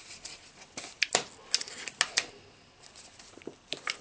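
Fingers picking and scratching at the peel-off foil seal on top of a Pringles can, making a run of sharp clicks and small scratchy tearing sounds that thin out after the middle.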